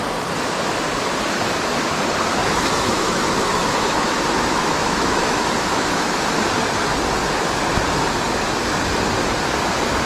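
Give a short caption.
Mountain river water flowing over rocks, a steady rushing hiss.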